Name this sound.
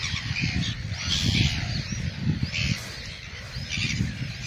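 gulls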